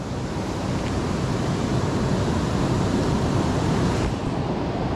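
Steady rushing noise of fast-flowing river water close to the microphone.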